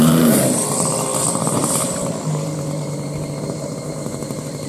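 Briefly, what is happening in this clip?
Engine of a radio-controlled Fokker D.VII biplane model, its note wavering as it grows louder while the plane flies in low and close.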